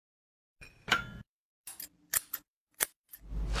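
A series of short, sharp clicks, about six in all, from metal utensils or scissors handled against a hard surface. Near the end, a person makes a short vocal 'mm, oh'.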